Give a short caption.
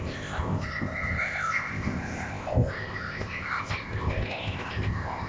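Many children shouting, squealing and chattering as they play on an inflatable bouncy castle, their high voices overlapping throughout, with a steady low hum underneath.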